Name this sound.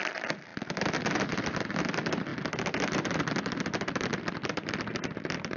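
firecrackers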